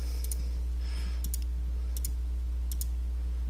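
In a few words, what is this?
computer mouse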